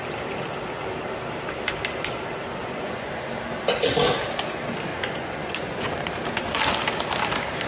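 Kitchen handling sounds over a steady background hum: a metal spoon and an aluminium foil pan clicking and clattering. There are a few light clicks, a louder clatter about four seconds in, and another run of clicks and rustling around eight seconds.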